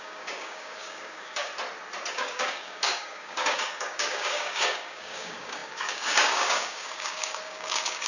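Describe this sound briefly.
Clicks, rattles and knocks of parts being handled in a Segotep Raynor steel mid-tower PC case.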